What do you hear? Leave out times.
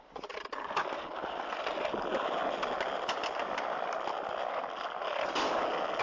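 Skateboard wheels rolling steadily over rough, cracked concrete, a loud continuous roar with scattered clicks and knocks.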